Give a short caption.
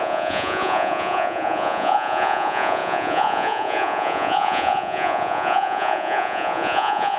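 Several voices shouting over one another without pause, the drill instructors yelling at recruits.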